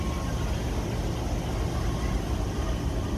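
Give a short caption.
Diesel freight locomotive running as it approaches slowly through the station, beside an electric passenger train standing at the platform.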